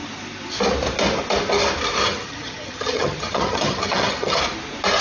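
Cookware and utensils being handled at the stove: a run of irregular clattering knocks and scrapes, starting about half a second in and stopping near the end.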